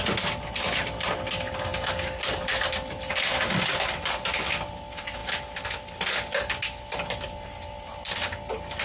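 Irregular light clicks and taps of things being handled, over a steady low hum.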